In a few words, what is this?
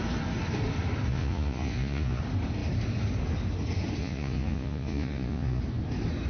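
freight train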